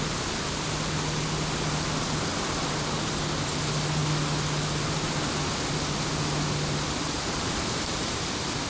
On the completely bare fields of the Burgundy area, wind rushes in a copse. Trees fold into the wind.
France